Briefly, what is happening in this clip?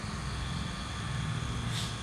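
Small omni-wheel robot's motors running steadily.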